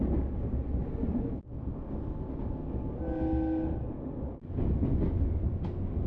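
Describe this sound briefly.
Running noise of an electric commuter train heard from inside the car: a steady low rumble of wheels on rail, broken by several abrupt cuts.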